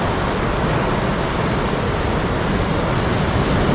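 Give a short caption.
Ocean surf on a black-sand beach: waves breaking and foam washing up the shore and draining back, a steady rush that swells louder as each wave comes in and eases between them.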